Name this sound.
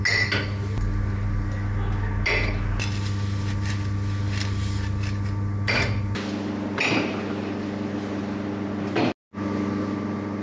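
drip tray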